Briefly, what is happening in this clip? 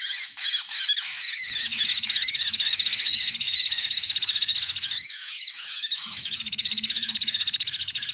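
Small woodpeckers (pelatuk beras) giving a loud, continuous, high-pitched squeaking chatter, used as a lure call.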